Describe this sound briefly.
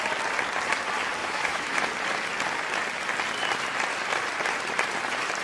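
A large crowd applauding steadily, with scattered shouts and cheers from the audience rising above the clapping now and then.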